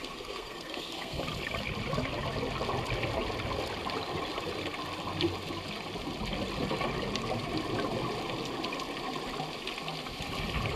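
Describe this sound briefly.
Underwater water noise heard through a diving camera's housing.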